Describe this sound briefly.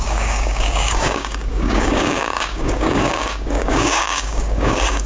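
Mouth crunching and chewing shaved ice topped with green powder, close to a clip-on microphone: many quick, crisp crunches and crackles. A steady low hum sits underneath.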